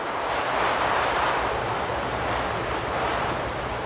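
Steady rushing noise of wind and sea, with a faint low hum beneath it.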